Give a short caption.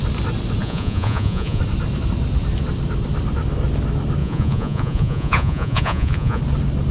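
Dog panting steadily as it walks, picked up close by a camera strapped to its back harness.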